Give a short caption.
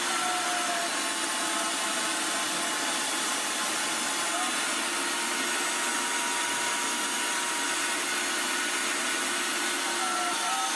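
A cordless drill spinning a brush that scrubs car carpet, with a few knocks.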